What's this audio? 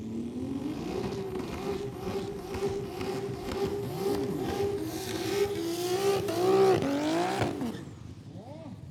Soundscapes > Other
Wildcards Drag Race 2025
Wildcards Drag Race, which took place on August 17, 2025, in Estonia, on the grounds of the former military airfield in Klitsi. I carried out several tests with different microphones and various setups. This particular clip was made using one specific configuration.
2025, Drag, Race